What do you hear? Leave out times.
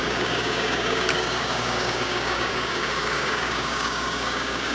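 American Flyer 1950 GM diesel #370 model locomotive running under load, pulling heavy metal searchlight cars: a steady whirr of its electric motor and gears with wheels clattering on the metal track, over a steady low hum.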